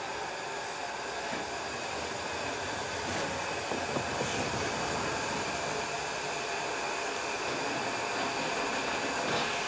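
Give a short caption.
Steam-hauled train running, its sound growing steadily louder.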